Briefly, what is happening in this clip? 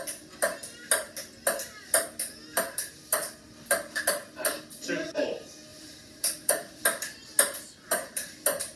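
Table tennis rally.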